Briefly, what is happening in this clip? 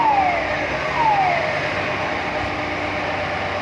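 Steady machinery hum from the heavy-lift crane lowering a bundle of steel pipes.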